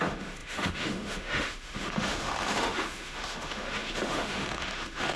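Vinyl seat cover rustling and scraping as it is pulled and stretched down over a foam seat cushion, with irregular small creaks and clicks from the handling.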